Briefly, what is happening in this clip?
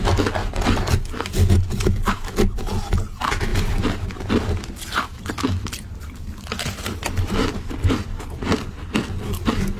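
Close-miked chewing and crunching of matcha shaved ice: a dense, irregular crackle of ice breaking between the teeth, with a metal spoon scooping more ice out of a plastic tub.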